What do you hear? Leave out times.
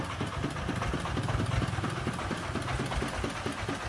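Single-cylinder diesel engine of a công nông three-wheeled farm truck running at low speed while the loaded vehicle is driven, with a fast, even beat of firing strokes.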